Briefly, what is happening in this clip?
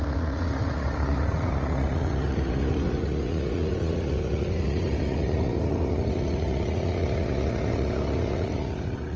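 Pro-Drive mud motor pushing the flat-bottom boat across open water at steady running speed.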